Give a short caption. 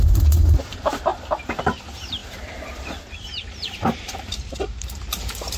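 Chickens clucking, with sharp knocks of split firewood being pulled from a stacked woodpile. A low rumble.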